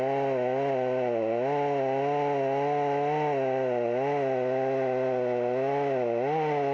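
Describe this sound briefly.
Two-stroke chainsaw running hard and cutting, its engine pitch wavering up and down as the chain loads in the wood.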